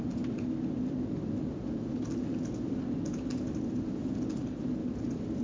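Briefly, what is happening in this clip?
Steady low rumbling background noise with faint scattered clicks.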